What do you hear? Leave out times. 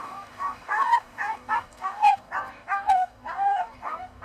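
A stuck Series Land Rover's engine running with a low rumble.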